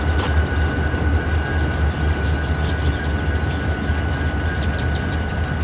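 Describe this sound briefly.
Diesel-hauled freight train rolling in.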